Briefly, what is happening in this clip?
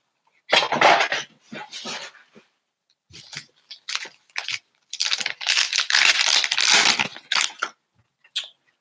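Cardboard trading-card blaster box being torn open and its packs ripped and unwrapped, with cards handled: crinkling and tearing in bursts.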